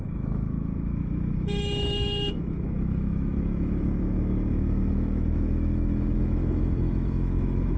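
Motorcycle engine running steadily while riding, with a vehicle horn tooting once for under a second about one and a half seconds in.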